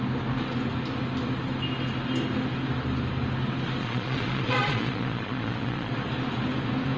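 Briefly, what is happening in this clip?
A steady low mechanical hum runs throughout.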